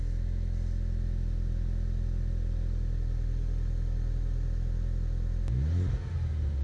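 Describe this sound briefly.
Ford Focus ST's 2.0-litre turbocharged four-cylinder through a Mountune cat-back exhaust.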